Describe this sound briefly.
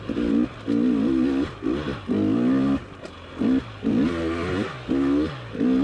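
Dirt bike engine revving up and down as the throttle is opened and shut again and again.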